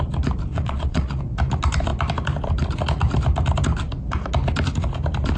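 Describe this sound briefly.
Typing on a JetVan custom mechanical keyboard fitted with Gateron Black Ink linear switches: a steady, fast run of keystroke clacks.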